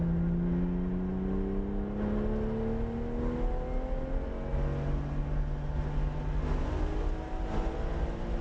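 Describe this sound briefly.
Porsche 911 GT3 RS's naturally aspirated flat-six heard from inside the cabin on track, over low road and wind rumble.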